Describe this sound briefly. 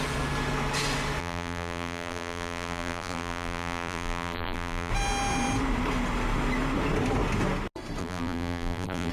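Tram running along street track, heard from the driver's cab.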